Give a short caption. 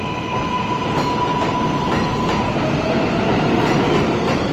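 R188 subway train pulling out of the station.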